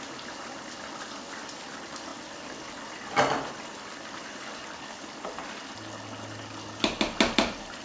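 Chicken curry simmering in a wok, a steady bubbling. A single knock comes about three seconds in, and near the end a quick run of four or five clatters as the curry is stirred with a utensil against the wok.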